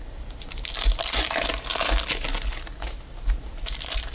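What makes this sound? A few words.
foil wrapper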